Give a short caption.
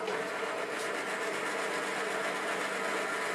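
Drill press running with a steady motor hum while its bit cuts into a workpiece.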